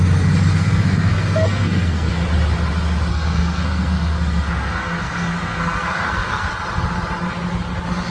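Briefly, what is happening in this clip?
Fire engine's diesel engine running as the truck pulls away and drives off down the road.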